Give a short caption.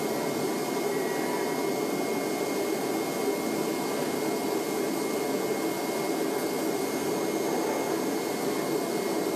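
Vacuum hold-down blower of a flatbed CNC cutting table running steadily: an even rushing hum with a thin high whine held over it.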